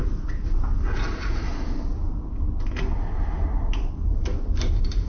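Hand-turned valve-seat cutter on a Mira Centronic machine cutting the 45-degree angle into a newly fitted lead-free valve seat in a Ford Pinto cast-iron cylinder head: scattered light metallic clicks and ticks over a low steady hum.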